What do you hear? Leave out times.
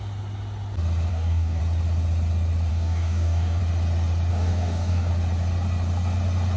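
Heavy diesel engine of construction machinery running steadily with a low drone.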